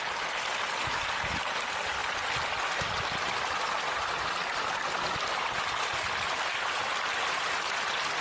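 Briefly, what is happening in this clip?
Hundreds of catfish churning and splashing at the water's surface as they crowd onto a heap of feed: a steady wet splashing and slapping made of many small splashes.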